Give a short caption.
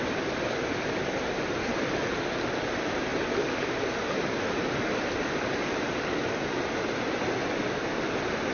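River current rushing and rippling steadily past the bank.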